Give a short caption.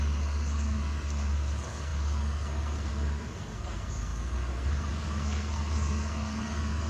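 A steady low rumble of an engine running nearby.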